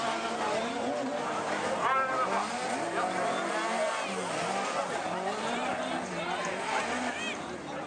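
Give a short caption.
Several autocross race cars' engines revving up and down together, many rising and falling engine notes overlapping without a break as the pack races round the dirt track.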